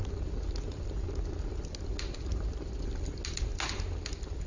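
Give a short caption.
Wood campfire crackling: sharp, irregular pops and snaps, a few of them louder, over a steady low rumble.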